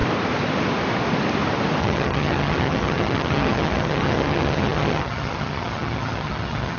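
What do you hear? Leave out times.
Mountain creek cascading over rocks.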